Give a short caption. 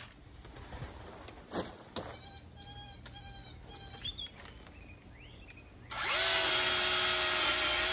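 Battery-powered cordless mini chainsaw cutting Mexican fan palm fronds. It runs in three bursts of steady motor whine.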